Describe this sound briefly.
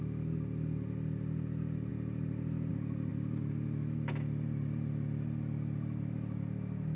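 2023 Yamaha XSR900's three-cylinder engine idling steadily through a Spark aftermarket exhaust, freshly started.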